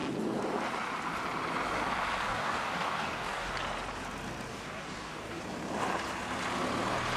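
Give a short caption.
A car passing close by on a snowy road.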